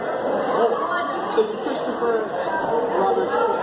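Overlapping chatter of several voices talking at once, no single voice standing out clearly.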